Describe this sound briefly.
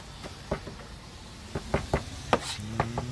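Kitchen knife chopping fast on a cutting board.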